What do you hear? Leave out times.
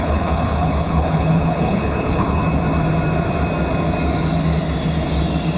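Union Pacific EMD SD70M diesel locomotives, with 16-cylinder two-stroke engines, passing close by under power.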